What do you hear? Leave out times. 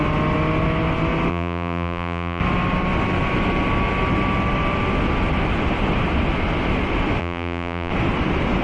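Motorcycle engine at speed.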